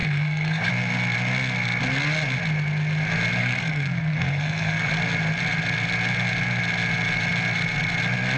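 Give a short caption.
Piranha off-road buggy's engine running hard at speed on a dirt road.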